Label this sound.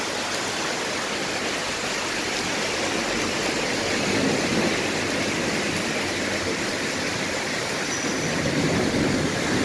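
rain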